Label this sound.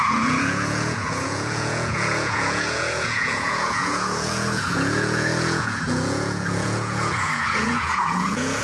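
pickup truck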